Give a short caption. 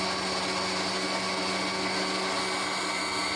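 Electric jug blender motor running steadily, blending mango, milk and sugar into a liquid shake.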